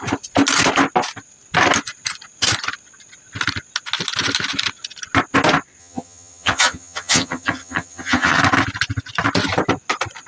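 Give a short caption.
Plastic switchboard parts being handled on a tabletop: irregular clicks, clatters and rattles as modular switches are pressed into the board and the board is moved about. A faint steady high whine runs underneath.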